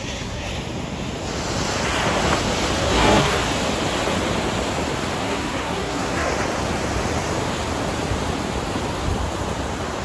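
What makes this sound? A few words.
ocean surf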